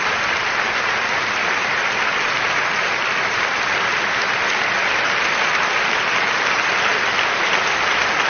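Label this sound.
audience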